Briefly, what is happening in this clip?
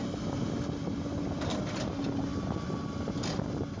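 Hidromek 220 LC crawler excavator's diesel engine running steadily under working load, with a steady drone.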